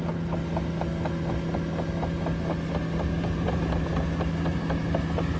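Caterpillar AP655F tracked asphalt paver driving, its diesel engine running steadily with a quick, regular clicking from the crawler tracks over the hum.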